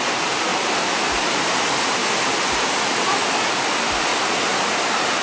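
Waterfall and the fast river below it rushing steadily and loudly.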